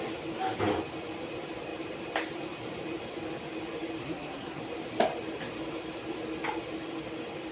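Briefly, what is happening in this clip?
A steady machine hum with a few short clicks and knocks.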